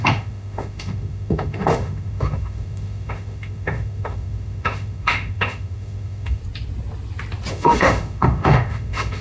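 Scattered light clicks and knocks of plates and utensils being handled on a kitchen counter, with two louder knocks about seven and a half and eight and a half seconds in.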